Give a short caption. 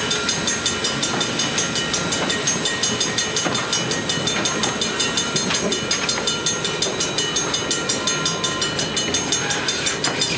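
Steam locomotive Wilmington & Western No. 58, an 0-6-0, starting a passenger train.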